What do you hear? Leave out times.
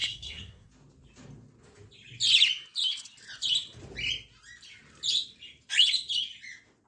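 A flock of budgerigars chirping and chattering in quick, short calls while they eat seed from a bowl. Low rustling and bumping comes in patches between the calls.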